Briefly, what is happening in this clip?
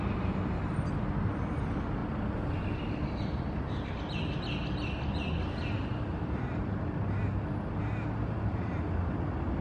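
Steady road-traffic noise from a busy road, with three short bursts of high-pitched bird chatter.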